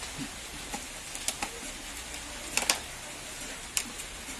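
A few sharp clicks and knocks over a faint steady hiss, the loudest a quick cluster about three seconds in: a TV's power cord being handled and its plug pushed into a wall socket.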